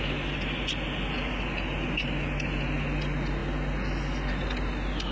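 A steady hiss with a low hum underneath, and a few faint, sharp clicks of eating scattered through it.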